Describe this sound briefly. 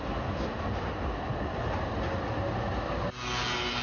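City tram running past on its rails, its electric motor whine rising as it gets under way.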